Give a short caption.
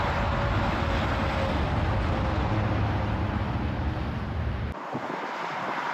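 Highway traffic passing, with tractor-trailers and cars giving a steady rush of tyre and engine noise.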